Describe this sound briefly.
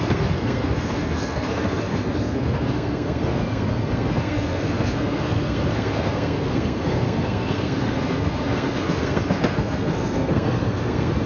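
BNSF double-stack container freight train rolling past at speed: steady noise of the cars' wheels running on the rails.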